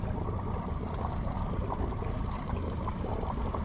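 Small boat's motor running steadily at trolling speed, a low drone, with water lapping and splashing against the hull.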